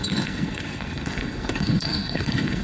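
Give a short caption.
Basketball bouncing on a gym's hardwood court: a string of sharp, irregularly spaced bounces.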